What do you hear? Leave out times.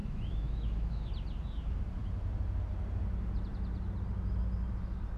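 Songbirds singing quick, high chirping phrases in three spells.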